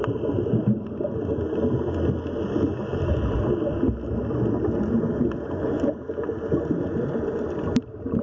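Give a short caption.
Underwater ambience picked up through a camera's waterproof housing on a scuba dive.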